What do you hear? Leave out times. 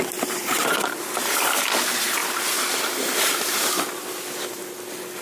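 Clicks, knocks and rubbing as a handheld camera is moved about at a window.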